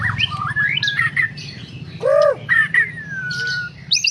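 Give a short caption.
White-rumped shama (murai batu) singing continuously: a varied string of loud whistles, rising and falling sweeps and rapid trills.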